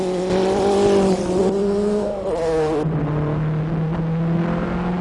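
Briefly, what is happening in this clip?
Nissan R90CK Group C car's twin-turbo V8 at racing speed. The engine note climbs through the revs and drops at each gear change, with a sudden jump in the sound at each cut between trackside and in-car shots.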